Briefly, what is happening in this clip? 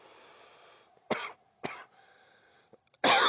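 Harsh, rasping cough-like bursts: three short ones.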